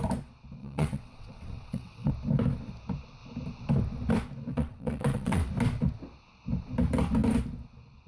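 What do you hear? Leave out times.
Plastic top case of an HP Notebook 15 laptop being worked loose by hand: repeated clicks and crackles of plastic snapping and rubbing against plastic, over low knocks and handling noise.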